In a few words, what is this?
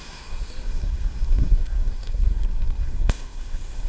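inflatable awning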